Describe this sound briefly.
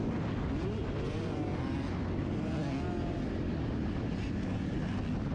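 Kawasaki dirt bike's engine ridden hard around a motocross track, its revs rising and falling over and over through gear changes and throttle on and off.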